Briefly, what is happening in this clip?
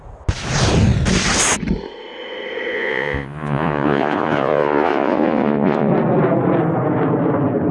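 Solid-propellant rocket motor igniting at liftoff.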